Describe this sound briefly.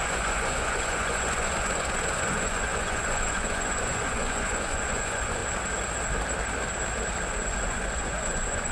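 Three fidget spinners spinning together on a tabletop, a gold two-blade metal spinner, a classic three-blade spinner and an aluminium spinner, giving a steady whirr from their bearings that slowly grows fainter as they lose speed.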